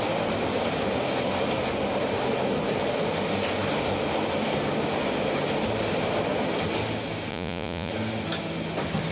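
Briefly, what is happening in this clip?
Diesel railcar running at speed over a steel truss bridge, heard from inside the car.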